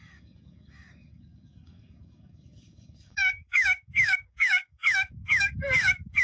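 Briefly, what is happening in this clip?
Male black francolin calling.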